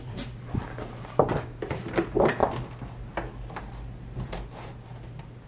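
A plastic cutting mat being handled and set into the front of a Cricut cutting machine: a run of light knocks and clicks, loudest about a second and a half to three seconds in, then dying away.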